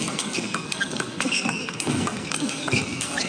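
Table tennis rally: the celluloid-type plastic ball clicking back and forth off the paddles and table, with short squeaks of the players' shoes on the court floor.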